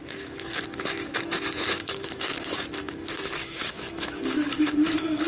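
Crinkling and tearing of a black plastic courier mailer wrapped in packing tape as it is cut open with scissors: a steady run of irregular crackles and snaps.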